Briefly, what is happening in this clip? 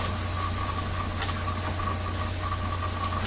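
A steady low hum with a thin high whine, with a few light knocks and handling sounds as a cordless circular saw is set against a straightedge guide on a plywood sheet. The saw is not cutting.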